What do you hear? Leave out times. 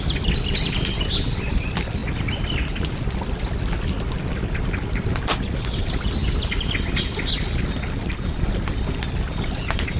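Outdoor ambience: small birds chirping now and then over a steady low rumble.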